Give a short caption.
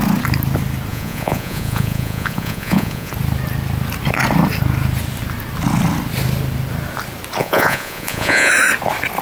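British Shorthair cat purring steadily, close to the microphone, the purr swelling and fading with each breath.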